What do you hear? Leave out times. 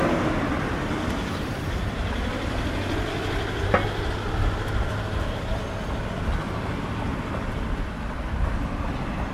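Street traffic noise, with a motor vehicle passing close.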